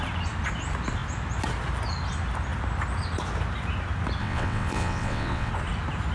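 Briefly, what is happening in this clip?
Tennis ball struck by racquets during a doubles rally.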